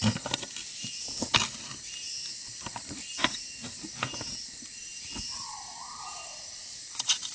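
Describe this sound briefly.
Irregular knocks, clicks and rubbing as a pig-tailed macaque handles and shifts a Bushnell camera trap.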